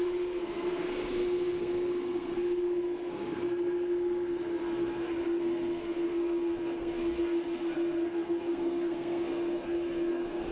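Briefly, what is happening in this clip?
Two GEnx-1B turbofan engines of a Boeing 787-9 running at taxi idle.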